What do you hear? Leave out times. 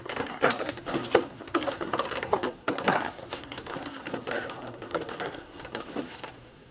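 Cardboard packaging crackling and tapping in quick, irregular clicks as a boxed shampoo bar is pulled out of an advent calendar compartment.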